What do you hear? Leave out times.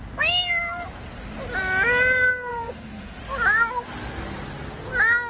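A man imitating a cat with his voice.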